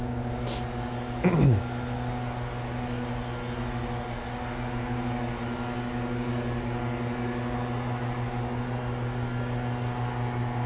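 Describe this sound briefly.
Steady machine hum, a low drone with even overtones that holds without a break.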